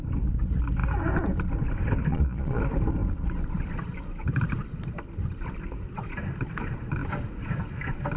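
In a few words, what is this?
sailboat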